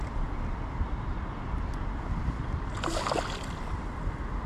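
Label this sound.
river water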